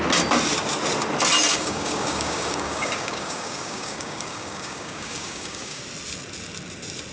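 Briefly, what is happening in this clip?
Wood fire burning in a stainless steel Winnerwell Nomad View tent stove.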